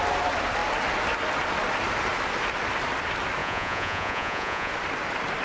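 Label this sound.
applause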